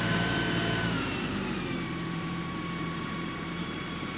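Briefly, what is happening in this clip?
LS XR3135 compact tractor's diesel engine running at working throttle with a steady high whine above it while the front loader works the ground.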